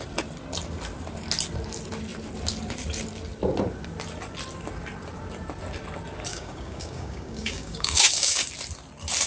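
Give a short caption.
A person eating close to the microphone, chewing with many sharp mouth clicks.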